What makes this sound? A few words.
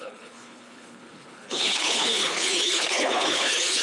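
RC truck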